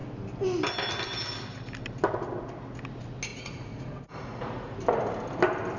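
Spoons and tableware clinking against ceramic mugs and glasses at a café table: a series of sharp clinks, some with a bright metallic ring, the loudest just over half a second in.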